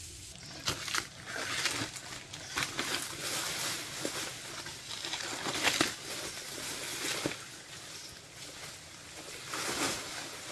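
Irregular rustling and crinkling, with scattered sharp clicks and snaps, busiest in the first half and again near the end.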